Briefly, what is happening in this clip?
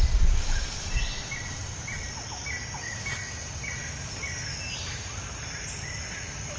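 Woodland ambience.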